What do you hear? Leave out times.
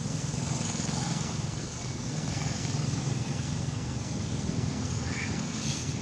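Steady outdoor background noise: a low rumble like distant traffic mixed with faint, indistinct voices.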